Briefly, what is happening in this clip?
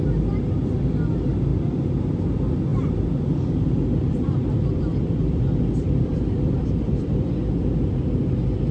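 Steady low roar of an Airbus A320 in flight heard inside the cabin: engine and airflow noise that holds even throughout.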